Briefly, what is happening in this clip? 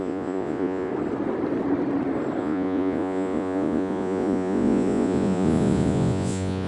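Road traffic passing a stopped motorcycle at a city intersection.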